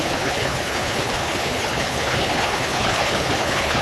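Heavy rain pouring down in a steady, dense rush.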